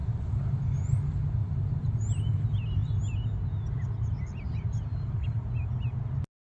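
Young chicks and ducklings peeping, many short high chirps scattered through, thicker in the second half, over a steady low rumble. The sound cuts out for about half a second near the end.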